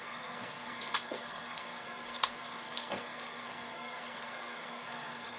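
Kitchen knife slicing a green bell pepper on a plastic cutting board: a few sharp knocks of the blade on the board, the loudest about a second in, over a steady hum.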